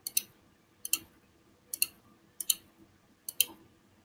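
Computer mouse button clicked five times, about once a second, each click heard as two quick ticks; faint.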